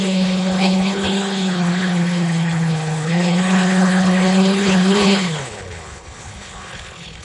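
Gas-powered two-stroke chainsaw running at high revs, dipping briefly about three seconds in. About five and a half seconds in the throttle is released and the pitch falls as it drops back to a quiet idle.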